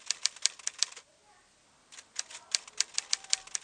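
A quick run of sharp clicks, about six a second, in two bursts with a short pause between.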